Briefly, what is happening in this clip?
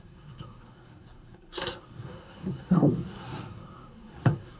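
Inside a Panoramic Mont Blanc group-gondola cabin riding the cable: a low steady rumble with irregular knocks and clicks.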